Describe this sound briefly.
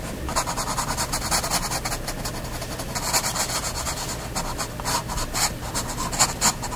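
9B graphite pencil scratching across sketchbook paper in short, quick strokes.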